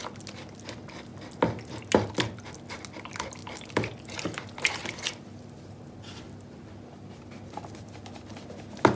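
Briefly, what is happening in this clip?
Metal spoon stirring flour into a runny yeast batter in a clear bowl.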